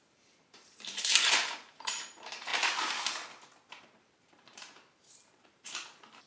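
Clear plastic food bag crinkling as it is handled and tipped, the longest and loudest rustle about one to three and a half seconds in, then a few short crinkles.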